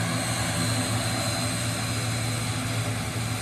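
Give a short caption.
Airbus C295's twin turboprop engines running as the aircraft taxis past: a loud, steady propeller drone with a thin high whine above it.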